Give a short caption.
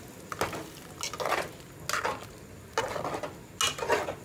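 Metal ladle clinking and scraping against the side of an aluminium pot while stirring soup.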